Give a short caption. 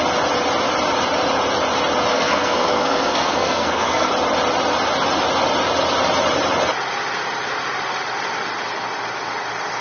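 Tractor-driven Santosh soybean thresher (haler) running steadily as soybean plants are forked into its hopper: a dense, even mechanical din of the threshing drum and the tractor engine.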